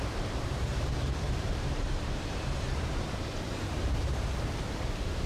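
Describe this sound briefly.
Steady low rumble of wind buffeting the microphone over a river, mixed with the drone of boat engines and the wash of water.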